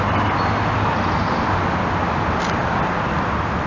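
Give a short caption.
Steady outdoor background noise, a low rumbling hiss.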